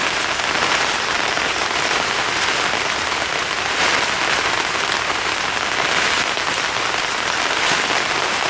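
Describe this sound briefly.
Heavy rain falling steadily, with a few louder single hits standing out from the hiss.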